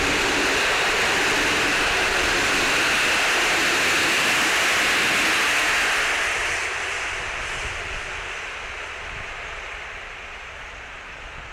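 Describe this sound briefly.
A passenger train of PKP Intercity coaches passes close by at a level crossing, with a loud, even rushing of wheels on rails.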